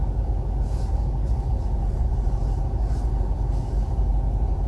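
Steady low background rumble, even in level, with no distinct events.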